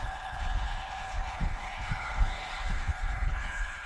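Electric hair clippers running with a steady buzz while cutting hair, with irregular low thuds underneath.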